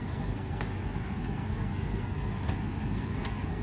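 John Deere tractor engine idling steadily, with a few brief clicks over it.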